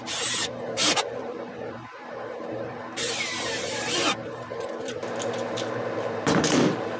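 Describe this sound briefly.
Cordless drill driving self-drilling Spax screws into a pine brace: a series of short whirring bursts.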